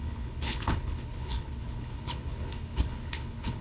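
Fingers pressing and poking into slime, giving faint, irregular sticky clicks and small pops, the loudest about a second in.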